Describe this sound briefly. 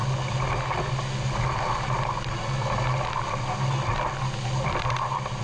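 Motorboat's outboard engine running steadily under way, a constant low hum mixed with wind and water noise.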